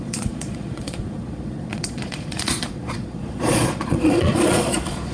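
Paper sheets and a cardboard box being handled: scattered light clicks and taps, then a stretch of rustling with one sharper knock in the second half.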